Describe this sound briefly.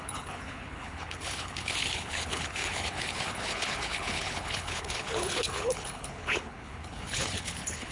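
German Shepherds moving about close to the phone.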